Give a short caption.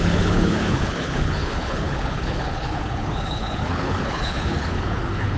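Urban street ambience of motor traffic.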